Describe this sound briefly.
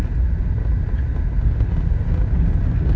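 Jeep driving on a back road, heard from inside: a steady low rumble of engine and tyres.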